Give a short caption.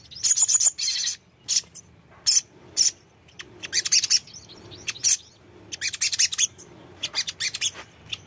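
Caged male sunbird (sogon, sogok ontong) singing in rapid, high-pitched bursts of twittering.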